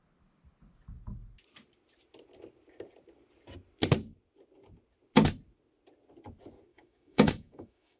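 Pneumatic brad nailer firing three sharp shots, about three and a half, five and a half and seven and a half seconds in, driving 16-gauge brad nails into the glued corners of a wooden frame. Light knocks and clicks of the frame being handled come between the shots.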